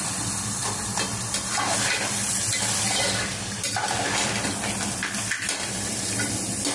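Crab pieces and ground masala paste frying in oil in a steel pot with a steady sizzle, while a spoon stirs them and scrapes and knocks against the pot now and then.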